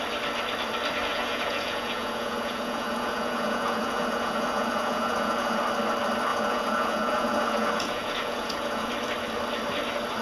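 Small bench mill's electric motor running steadily, spinning a drill bit in steel, a little louder for a couple of seconds past the middle with a short click near the end of that stretch.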